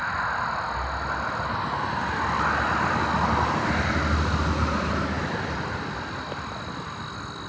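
Distant engine noise of something passing by, a rushing sound with a low rumble that swells to its loudest about halfway through and then fades away. Steady high-pitched insect trills run underneath.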